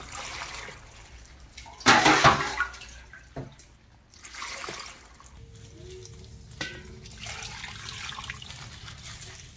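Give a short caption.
Salted brine poured from a stainless steel bowl into a plastic container packed with sliced radish and radish greens, splashing in a few separate pours.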